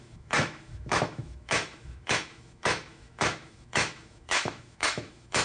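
Wooden mallet striking a wooden bullnose rabbet plane, about eleven sharp, evenly spaced knocks a little under two a second, to drive out the tight-fitting wedge that holds the iron.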